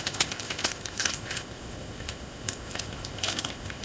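Clear plastic wrapping crinkling as it is peeled off a small bottle by hand: faint crackles, busy for the first second and a half, then only a few scattered ones.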